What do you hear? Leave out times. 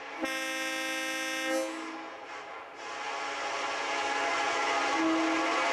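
Horn of a Norfolk Southern EMD SD70 diesel locomotive blowing a series of separate blasts for a grade crossing.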